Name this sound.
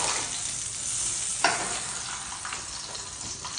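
frying pan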